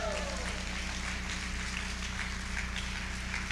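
A pause with no speech: the steady low hum of a hall's amplified sound system, with faint scattered small noises from the room.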